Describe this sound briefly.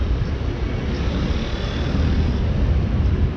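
Road traffic on a city street.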